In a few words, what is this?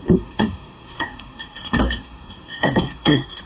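objects handled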